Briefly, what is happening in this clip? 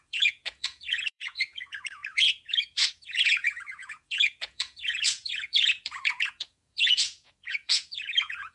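Male budgerigar warbling: a long, rambling run of quick chirps, chatter and sharp clicks, broken only by short pauses.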